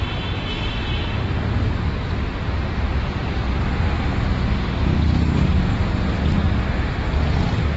昌隆公園, Civic Boulevard - In the entrance to the park
In the entrance to the park, Traffic Sound, Facing the road
Taipei City, Taiwan, 27 June 2015, ~20:00